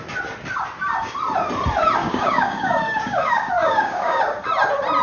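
Labrador puppies whimpering and yipping: a rapid run of short, high, bending cries, about three a second, starting about a second in.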